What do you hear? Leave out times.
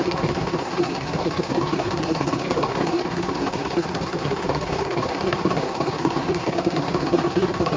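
CNY computerised embroidery machine stitching a design: a steady, rapid run of needle strokes over the hum of its motor.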